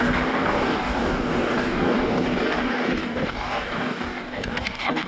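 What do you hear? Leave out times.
Mountain bike riding over a loose, rocky trail: a continuous rumble of tyres on rock and dirt, with scattered sharp knocks and rattles from the bike.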